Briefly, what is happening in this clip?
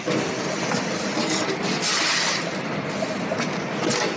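Single-station premade-pouch packing machine running.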